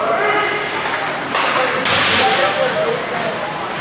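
Ice hockey play on the rink: a single sharp crack about one and a half seconds in, then a louder burst of scraping hiss half a second later that fades quickly, under shouted voices.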